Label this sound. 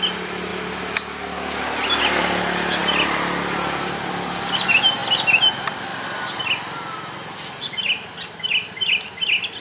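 bulbul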